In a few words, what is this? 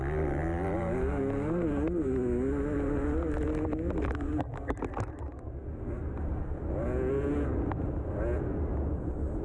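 motorcycle engine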